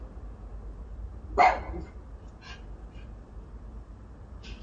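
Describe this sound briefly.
Husky-malamute dog giving short barks.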